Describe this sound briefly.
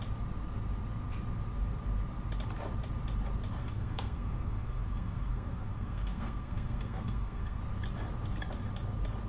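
Computer mouse clicking in irregular clusters of sharp little clicks, over a steady low hum and a faint steady high tone.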